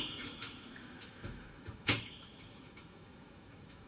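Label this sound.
freezer fittings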